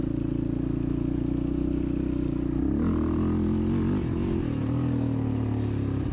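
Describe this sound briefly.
2006 Yamaha Raptor 700R's single-cylinder four-stroke engine running under throttle as the quad is ridden.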